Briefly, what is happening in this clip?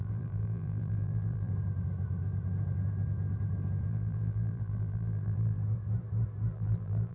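Supercharged 6.2-litre LT4 V8 of a 2015 Corvette Z06, heard from inside the car.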